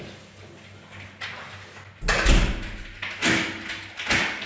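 A door shutting with a deep thud about two seconds in, followed by two shorter, sharper noisy sounds.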